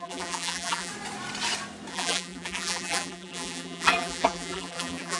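Mason's trowel scraping and spreading wet cement-sand mortar on a floor bed in repeated short strokes, with two sharp clinks of the trowel a little after three and a half seconds in.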